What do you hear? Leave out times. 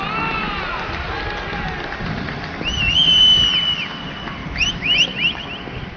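Distant voices calling out across an open cricket ground in long, drawn-out shouts.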